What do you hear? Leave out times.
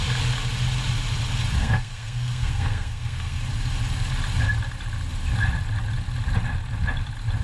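Legend Cub light aircraft's engine and propeller running at low power on the ground: a steady low throb.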